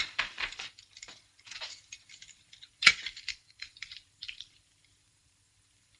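A run of small clicks and rustles for about four and a half seconds, with one sharper click about three seconds in: hands fastening the fittings of a metal helmet apparatus.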